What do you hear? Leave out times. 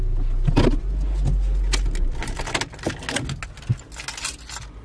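Sounds inside a car's cabin.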